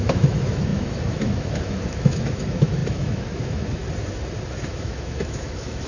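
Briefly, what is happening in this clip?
Narrow-gauge passenger carriages rolling past, wheels clicking over the rail joints, growing fainter as the train moves away.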